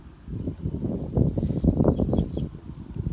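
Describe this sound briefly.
Scattered light clicks and clinks from the line head of a wheeled string trimmer being handled as its trimmer line is replaced, over a low rumble.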